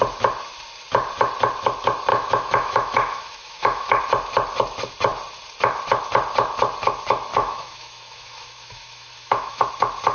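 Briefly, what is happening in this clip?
Tosa nakiri knife chopping jalapeño peppers on a wooden cutting board.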